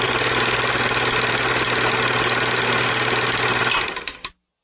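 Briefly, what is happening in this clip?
Old film projector running.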